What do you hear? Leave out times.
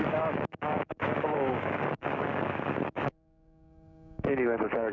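Voice radio traffic over the helicopter's headset intercom. It is a narrow, noisy voice with several brief dropouts.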